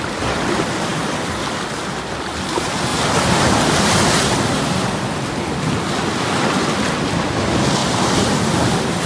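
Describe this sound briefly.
Ocean surf: waves breaking and washing in.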